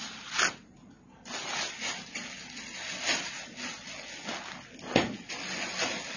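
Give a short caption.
Clear plastic garment packaging crinkling and rustling as a bagged shirt is handled, with a couple of sharper crackles.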